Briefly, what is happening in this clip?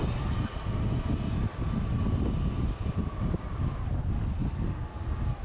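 Sur-Ron electric dirt bike ridden over a bumpy dirt trail: a faint motor whine that rises and falls slightly in pitch over heavy rumble and wind on the microphone.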